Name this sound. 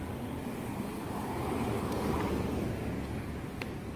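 vehicle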